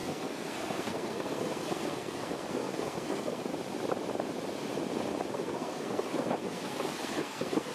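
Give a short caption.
Sea surf breaking and washing up onto a sandy beach: a steady rush of foaming water that swells a little as each wave comes in.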